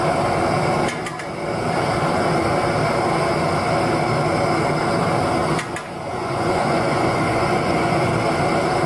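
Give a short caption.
Gas burner firing a small homemade crucible furnace for melting aluminium.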